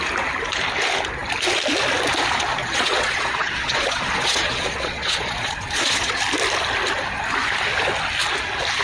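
Seawater splashing and lapping among shoreline rocks: a steady wash broken by short, irregular splashes.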